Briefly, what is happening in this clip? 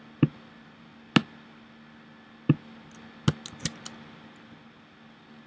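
Sharp single clicks of a computer mouse and keyboard.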